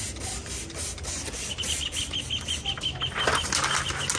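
Crackling rustle of paper backing and vinyl decal strips being handled, loudest in a few sharp crinkles past the middle. Before that, a quick run of about a dozen high chirps, roughly seven a second, from a bird in the background.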